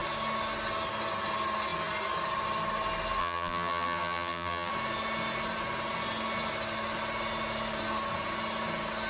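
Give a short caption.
Electric pasta roller's motor running steadily, with a low hum and a higher whine, as a sheet of egg-pasta dough passes through its rollers.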